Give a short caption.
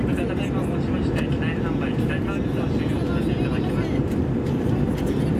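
Steady cabin noise of an Airbus A320-200 airliner on final approach, its engines and rushing air heard from a window seat over the wing, low and even throughout.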